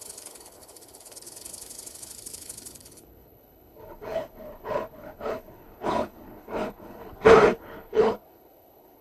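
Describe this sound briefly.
A string of separate wild animal sounds.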